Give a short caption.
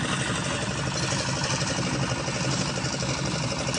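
An engine running steadily at idle, a low, even hum.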